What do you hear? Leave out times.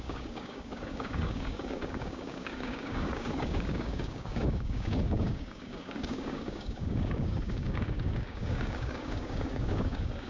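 Trek Remedy 8 mountain bike descending a rough downhill trail. Wind buffets the microphone over the tyres rolling on dirt and rock, with frequent clattering knocks from the bike over bumps.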